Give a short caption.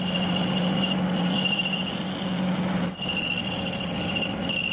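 Metal lathe turning a steel shaft that has been built up with weld beads: the cutting tool gives a steady high-pitched squeal over the machine's lower hum.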